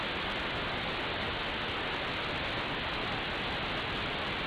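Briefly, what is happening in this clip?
Steady, loud rushing wind noise over the motorcycle-mounted camera's microphone at motorway speed, with no engine note standing out above it.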